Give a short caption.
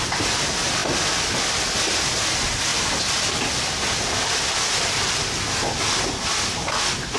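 Crushed malted barley pouring from a paper bag into the hot water in a cooler mash tun while mashing in: a steady hiss of falling grain, with many short crackles from the crinkling paper bag.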